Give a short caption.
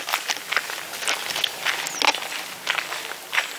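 Footsteps walking outdoors, a run of irregular scuffs and crunches.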